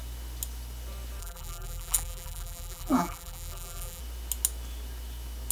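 Scattered clicks at a computer, single and in quick pairs, over a steady low hum, with one brief rising sound about two and a half seconds in.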